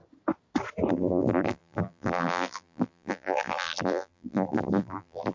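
Irregular bursts of scratching and rustling noise over a video-call microphone, cutting in and out abruptly between bursts.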